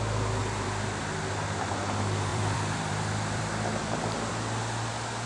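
Steady outdoor background noise with a constant low hum underneath, slightly louder in the middle.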